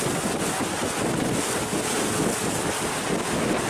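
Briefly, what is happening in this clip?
Wind rushing over the microphone and water washing past a moving harbour ferry, steady, with a faint steady hum under it.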